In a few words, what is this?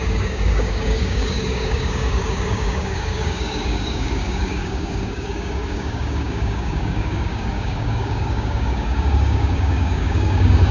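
freight train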